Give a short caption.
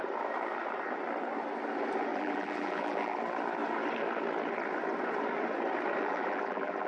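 Mil Mi-24 and Mil Mi-17 helicopters in flight, each driven by twin turboshaft engines. A steady mix of engine and rotor noise, with faint steady tones running through it.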